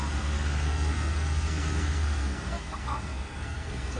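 Low, steady rumble of an open-sided park shuttle driving along a paved road, with its motor and tyres heard from the passenger side; the rumble eases off about two and a half seconds in.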